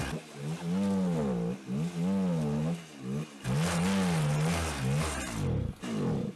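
Voskhod 3M motorcycle's single-cylinder two-stroke engine revving up and down over and over as the bike is pushed through deep water. The revs and loudness fall away near the end.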